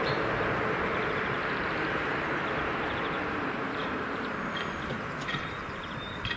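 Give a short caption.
Level crossing warning bell buzzing steadily while the barrier arms come down, slowly fading.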